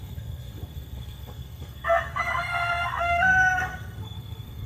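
A rooster crows once, about two seconds in: a single crow of nearly two seconds that steps in pitch and ends on a drawn-out note.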